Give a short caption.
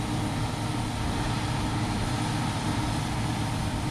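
Komatsu PC300-8M0 hydraulic excavator's diesel engine running steadily under load as the boom, arm and bucket are worked.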